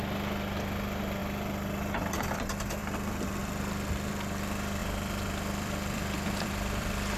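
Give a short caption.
A small engine running steadily on a fishing boat.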